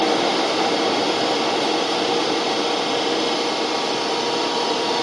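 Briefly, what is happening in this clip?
DB class 101 electric locomotive at close range, its cooling blowers and electrical equipment running with a steady whirring hum that holds several even, unchanging tones.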